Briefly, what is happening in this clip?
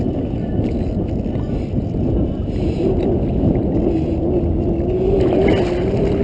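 Steady rumble of wind on the microphone and water lapping against a small plastic fishing kayak.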